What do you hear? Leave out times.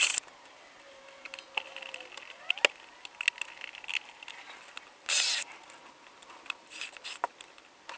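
Cordless drill run in several short bursts, drilling holes and driving the mounting screws, with clicks and knocks of handling between the bursts.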